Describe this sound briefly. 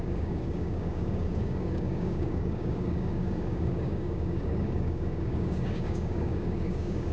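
Scania N230UD Omnicity double-decker bus's five-cylinder diesel engine and ZF automatic gearbox running steadily under way, heard from inside the passenger saloon as a low, even drone.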